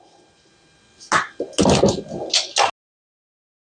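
The plastic outer sheath of 14/2 Romex cable being cut and pulled apart by hand, heard as a handful of short, sharp snips and tearing sounds over about a second and a half, starting just over a second in.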